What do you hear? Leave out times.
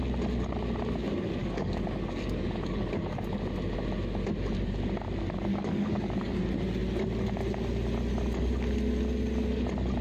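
Car engine and tyres on a wet road, heard from inside the cabin while driving: a steady low drone with tyre hiss, the engine note slowly rising a couple of times as the speed changes.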